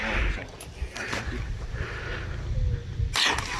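A single sharp rifle shot about three and a half seconds in, from a scoped bolt-action rifle fired off a shooting bench, with a low rumble of wind before it.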